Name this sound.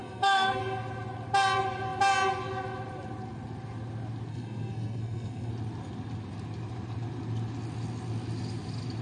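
diesel locomotive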